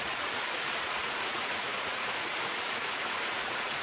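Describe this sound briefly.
Small mountain stream running over a short cascade of rocks: steady, even splashing water.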